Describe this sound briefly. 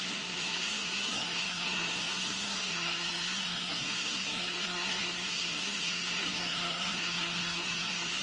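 Ultralight trike's engine and propeller running steadily in cruise, a constant drone with a low hum, under a heavy rush of wind over the microphone.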